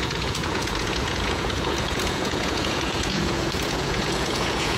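HO scale model freight train running on the layout's track: a faint steady rumble with scattered light clicks.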